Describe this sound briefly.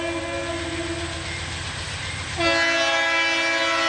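A Providence & Worcester GE diesel freight locomotive's air horn sounds for a grade crossing in long chord blasts.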